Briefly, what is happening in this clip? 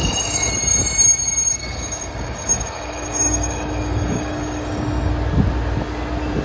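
Echigo Tokimeki Railway ET122 diesel railcar pulling into the platform and braking, its engine and wheels rumbling under high, wavering squeals from the wheels and brakes. The noise builds.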